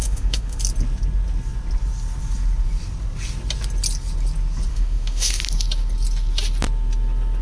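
Car cabin noise while driving slowly: a steady low rumble of engine and tyres with scattered light clicks and rattles. About seven seconds in the rattles stop and it settles into an even hum.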